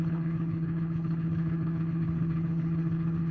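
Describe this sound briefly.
John Deere T560i combine harvester running at steady working speed while unloading grain: a loud, constant hum on one unchanging low pitch.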